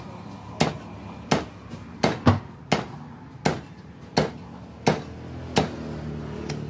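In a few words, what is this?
cleaver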